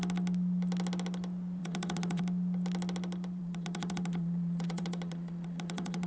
Randonnai (Orne)
Église St-Malo
la volée
Normandie, France métropolitaine, France, 16 October